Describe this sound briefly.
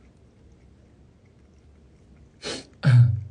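A person's voice.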